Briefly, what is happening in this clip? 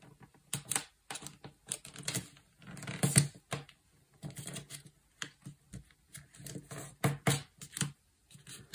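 Origami paper being folded and creased by hand on a wooden table.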